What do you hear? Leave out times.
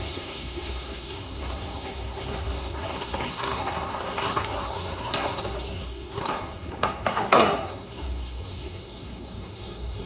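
A stuffed kachori deep-frying in hot oil: a loud sizzle and bubbling as it goes in, slowly settling to a quieter steady fry.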